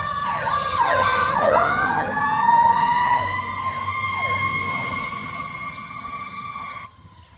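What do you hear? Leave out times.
Fire apparatus sirens on an emergency response: a fast repeating yelp layered with a long wail that slowly rises, falls and rises again.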